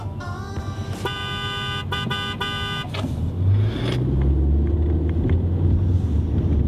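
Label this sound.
car horn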